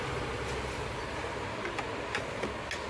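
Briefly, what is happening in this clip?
Plastic case of a desktop UPS being handled and its top cover lifted off: scattered sharp clicks and knocks of plastic. Underneath is steady background noise.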